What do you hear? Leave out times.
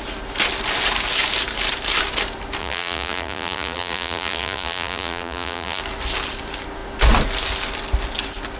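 A clear plastic bag around a packaged jersey crinkling and rustling as it is handled and opened.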